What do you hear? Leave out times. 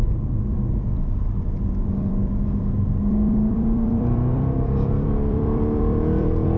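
Jaguar F-Type SVR's supercharged 5.0-litre V8 on the move. It is heard first at the quad exhaust tips, with two bursts of crackles and pops.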